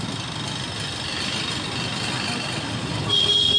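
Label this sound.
vehicle horn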